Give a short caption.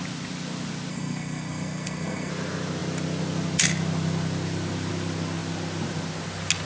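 Light metallic clicks of revolver cartridges and the gun being handled.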